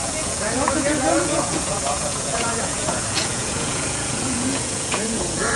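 A steady high-pitched hiss, with faint voices talking underneath.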